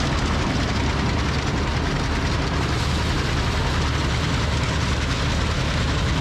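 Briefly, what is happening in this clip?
Power-driven paddy thresher running steadily, its belt-driven drum beating rice sheaves as they are fed in and throwing out the threshed straw: a constant mechanical hum under an even rattling rush.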